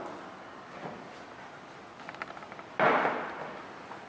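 Glassware knocked down onto a hard tabletop: a sharp knock at the very start and a louder one about three seconds in, each with a short ringing decay, with a few light clicks of glass being handled just before the second.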